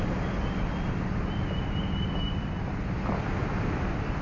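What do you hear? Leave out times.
Steady outdoor wind rumbling on the microphone, with a rushing haze of wind and surf behind it and a few faint high chirps.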